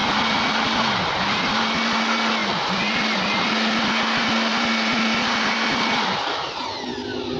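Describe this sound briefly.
A few light clicks.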